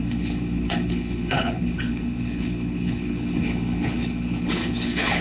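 Kitchen handling sounds: a light click about half a second in, then a sharp knock as the salt shaker is set down on the stone counter. Two short rustling scrapes follow near the end, over a steady low hum.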